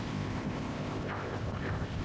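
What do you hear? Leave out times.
Outdoor street ambience.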